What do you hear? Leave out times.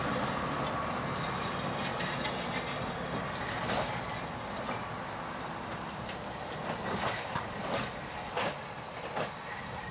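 Tatra tramcar running on its rails: a steady rolling rumble that swells as it passes close.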